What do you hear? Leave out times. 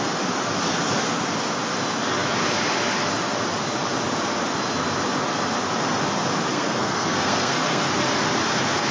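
Tirupati CNC lathe running and turning grooves in a large metal roll: a steady noise of the machine and the tool cutting metal, with chips coming off.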